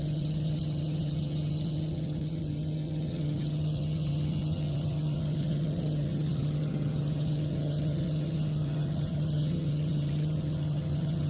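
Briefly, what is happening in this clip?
Stihl KM 131 R KombiEngine's 4-MIX engine running steadily at high speed, driving an FH-KM hedge-trimmer attachment through brush.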